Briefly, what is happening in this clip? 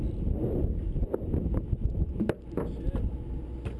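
Steady low rumble of wind on the microphone aboard a fishing boat.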